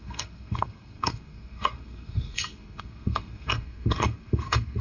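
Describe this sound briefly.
Irregular sharp plastic clicks and snaps as the throttle trigger and linkage in the rear handle of a Husqvarna 365 chainsaw are worked and fiddled with by hand.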